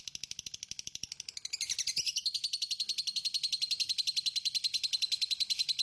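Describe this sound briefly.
Fischer's lovebird giving its rapid 'ngetik' call, a fast, steady run of high clicking notes like typing, with small shifts in pitch.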